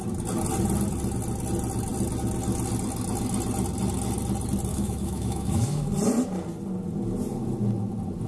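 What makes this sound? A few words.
car engine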